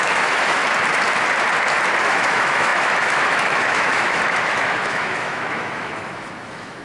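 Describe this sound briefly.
Concert audience applauding.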